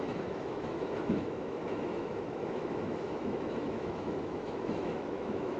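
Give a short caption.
R62 New York City subway car running at speed through a tunnel, heard from inside the car: a steady rumble of wheels and motors with scattered clicks from the wheels on the track.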